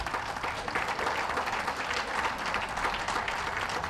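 An audience applauding, many hands clapping at once at a steady level.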